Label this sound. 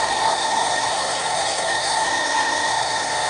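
air compressor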